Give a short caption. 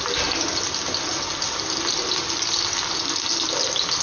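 Milky mushroom slices frying in hot mustard oil in a metal kadai: a steady crackling sizzle that goes on as more slices are laid into the pan by hand.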